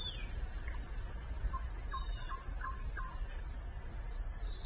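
Steady high-pitched insect chorus, with a few faint whistled calls that rise and fall.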